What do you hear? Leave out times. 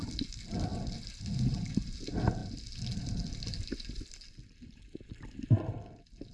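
Water sloshing and gurgling around the camera in irregular surges, with one sharp click late on.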